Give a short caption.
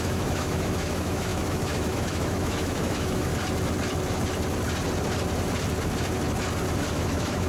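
1983 New Holland combine harvester with its Fiat engine running steadily, heard from inside the cab.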